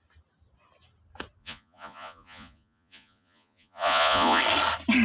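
A few light taps, then a loud rubbing scrape about three and a half seconds in that lasts about a second.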